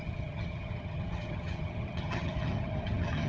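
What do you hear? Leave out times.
Freight train behind a 2ES5K electric locomotive pulling out and rolling past.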